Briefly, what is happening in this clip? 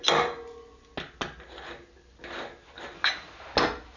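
Irregular clinks and knocks of a rough manzanita burl blank being fitted into the metal jaws of a wood lathe's chuck, about a dozen sharp strikes.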